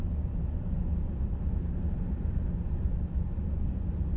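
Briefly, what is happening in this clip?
Car on the move: a continuous low rumble of engine and road noise.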